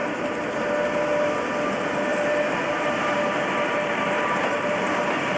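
British Rail Class 87 electric locomotive passing close by, a loud steady rush of running noise with a held whine of several steady tones over it.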